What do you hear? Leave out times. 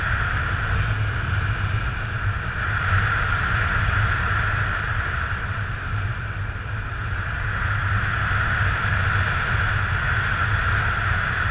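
Wind rushing over an action camera's microphone during a paraglider flight.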